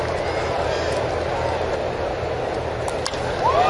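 Ballpark crowd murmuring, then a single sharp crack of a baseball bat hitting a pitch a little over three seconds in, a ball fouled off deep. The crowd starts to rise just after the hit.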